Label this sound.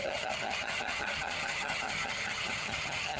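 laughter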